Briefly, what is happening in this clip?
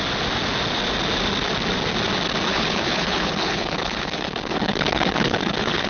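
Falcon 9 first stage's nine Merlin 1D engines roaring steadily during ascent.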